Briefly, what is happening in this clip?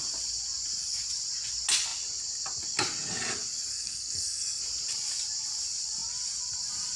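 Steady high-pitched drone of insects in the plantation, with a few sharp knocks.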